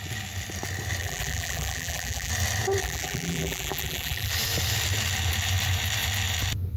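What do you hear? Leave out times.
Battery-powered toy train engines' small electric motors and plastic gears whirring.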